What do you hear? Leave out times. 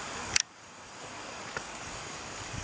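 Rustling and a steady hiss as someone walks along a hedge-lined path, with a few dull low footstep thumps.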